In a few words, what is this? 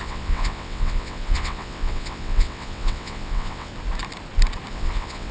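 footsteps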